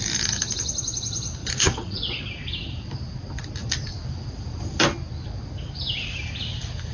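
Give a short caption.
Outdoor ambience.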